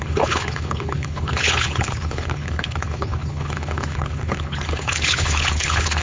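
A hand splashing and stirring muddy water in a small water-filled mud hole: a series of irregular wet splashes, loudest about two seconds in and again around five to six seconds in, over a steady low hum.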